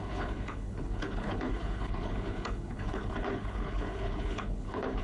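Rotary-dial telephone being dialled: each digit is wound round and released, giving a run of short mechanical clicks and whirrs about once a second over a steady low hum.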